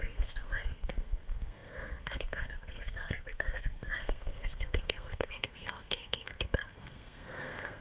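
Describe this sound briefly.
Close-miked ASMR whispering, with many small sharp clicks and taps from a makeup sponge being handled near the microphone.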